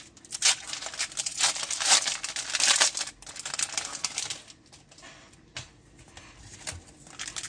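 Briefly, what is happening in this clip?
Foil trading-card pack wrappers being torn open and crinkled by hand, in repeated bursts of crackling rustle.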